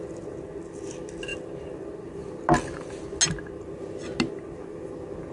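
A fork and plate being set down: three sharp clinks and knocks about a second apart, the first the loudest, over a faint steady hum.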